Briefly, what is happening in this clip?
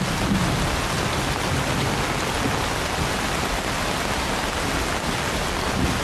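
Heavy rain falling steadily on banana leaves and palm fronds.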